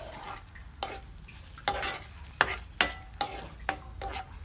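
Steel spoon stirring a watery chilli sauce in a non-stick frying pan, clinking against the pan about seven times with short ringing knocks, over a low sizzle of the sauce cooking.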